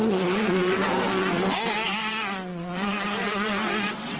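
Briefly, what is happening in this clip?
Motocross bike engines racing, the engine note rising and falling as riders rev through the track.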